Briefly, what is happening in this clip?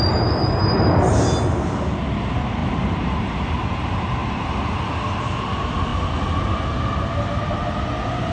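Sydney Trains double-deck electric train at a platform.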